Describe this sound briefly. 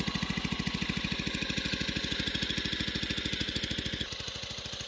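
Walk-behind cultivator with a plastic-mulch laying attachment, its small engine running steadily while it lays film over potato ridges. The loudness jumps up and down abruptly several times.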